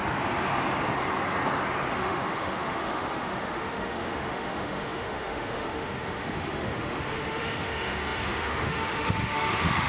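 Steady road traffic noise of passing cars, with a high whine coming in near the end.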